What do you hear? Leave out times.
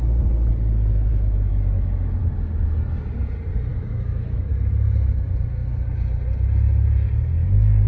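Car being driven, heard from inside the cabin: a loud, low engine and road rumble that shifts in pitch a few times.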